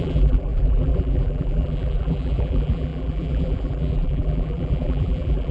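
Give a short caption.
Wind buffeting the microphone of a camera carried on a paraglider in flight: a continuous low rumble that rises and falls.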